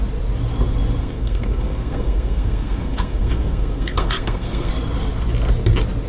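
Light clicks and taps of small plastic parts being handled: a fan's cable and connector being worked into a drive enclosure. The clicks are scattered, with a quick cluster a little past halfway and another near the end.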